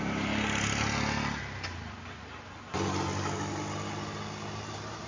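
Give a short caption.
A motor vehicle passing close by.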